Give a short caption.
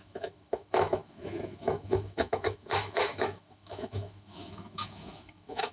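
Small irregular clicks, taps and scrapes of fingers handling the screws and plastic memory compartment cover on the underside of a Panasonic Toughbook CF-18 laptop.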